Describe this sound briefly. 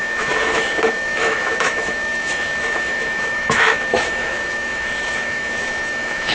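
A few light knocks and rubbing of PVC pipe as a gloved hand works the sump pump's discharge pipe at the check valve.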